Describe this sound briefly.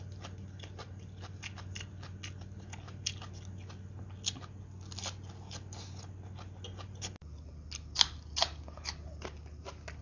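Close-up chewing and mouth sounds of a person eating leafy salad and rice by hand: many small wet clicks and crunches. Under them runs a steady low hum that shifts lower late on.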